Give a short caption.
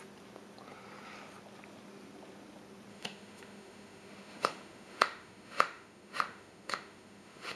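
Whittling knife slicing chips off a small wooden figure, each cut a short sharp click.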